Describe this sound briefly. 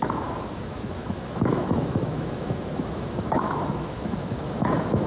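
Tennis ball struck back and forth with rackets in a rally on a grass court.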